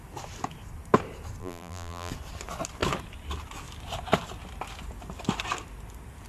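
Cardboard box being opened and handled: irregular rustling and scraping of the flaps with several sharp knocks, and crinkling plastic as a wrapped roll of exhaust heat wrap is lifted out.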